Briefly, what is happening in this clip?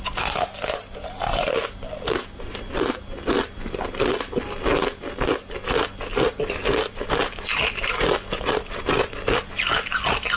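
Teeth biting and crunching through frozen matcha green-tea ice.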